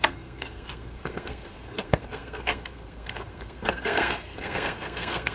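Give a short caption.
Sheets of printed sticker labels being handled.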